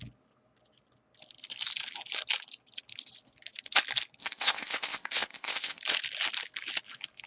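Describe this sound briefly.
Foil wrapper of a Bowman Platinum baseball card pack crinkling and tearing as it is opened by hand. The sound comes in two long stretches of crackling.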